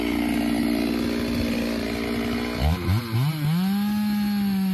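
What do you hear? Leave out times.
Stihl chainsaw idling.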